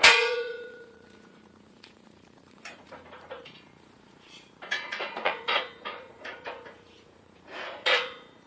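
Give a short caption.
Steel frame of a 20-ton shop press clanging as it is tipped upright and set on its feet.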